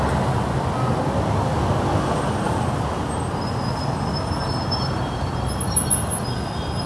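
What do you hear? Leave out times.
Busy city street traffic: a steady din of motorcycle taxis and other vehicles running and idling, with people's voices in the background.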